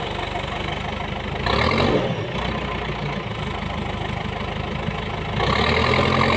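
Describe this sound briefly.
Diesel engine of a Manitou backhoe loader running as it pushes its front bucket through brush.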